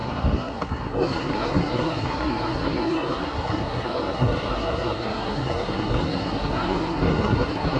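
Sport motorcycle engine running at a steady cruise, under wind and road noise on a camera mic. The engine note dips and picks up again about a second in, then holds steady.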